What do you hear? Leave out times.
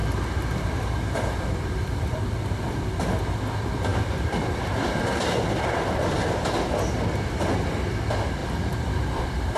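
Running noise of a Hankyu 1300 series electric train with Toyo IGBT-VVVF traction equipment, heard on board: a steady rumble of wheels on rail under a few constant whining tones, with no rise or fall in pitch. The rail noise gets louder and rougher.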